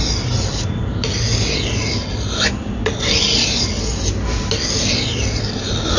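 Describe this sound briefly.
Steel knife blade scraping back and forth on a wet stone block, sharpening its edge.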